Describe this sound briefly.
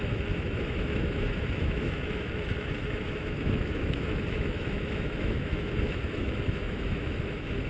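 Wind buffeting the microphone of a mountain bike's camera while riding on asphalt, with the hum of the tyres on the road that slowly drops in pitch as the bike slows.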